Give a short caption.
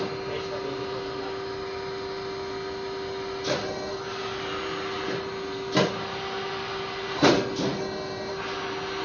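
Hydraulic hose crimping machine running with a steady hum, with scattered sharp knocks and clicks from the hose and fittings being handled.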